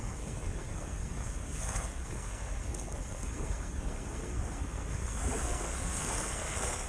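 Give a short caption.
Outdoor wind and surf noise: a steady rush with a few louder hissing surges.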